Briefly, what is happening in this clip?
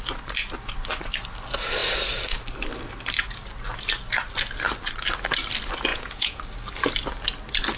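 Close-miked crunching, cracking and chewing as boiled crayfish are peeled and eaten: their shells snap and crackle under the fingers and teeth.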